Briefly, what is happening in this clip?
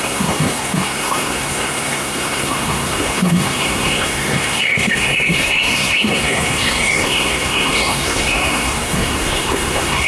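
Birds chirping in short high bursts over a quiet outdoor background.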